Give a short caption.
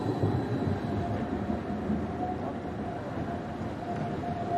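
Tram running along street tracks.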